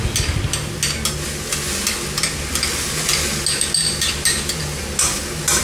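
A utensil stirring garlic into a pan of wine, clam juice and garlic as it cooks down: irregular clicks and scrapes against the pan, with a few light clinks, over a faint sizzle.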